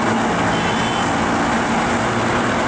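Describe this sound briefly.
Rubber-tyred Santiago Metro train running along an open-air track: a loud, steady rush of running noise.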